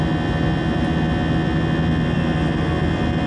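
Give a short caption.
Airbus A320-200 cabin noise during the night climb-out: the jet engines and airflow make a steady drone with a constant low hum and a high whine.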